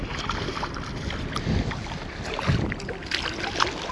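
Water lapping around a fishing kayak with wind on the microphone as a small European sea bass is reeled to the boat, the fish splashing at the surface near the end.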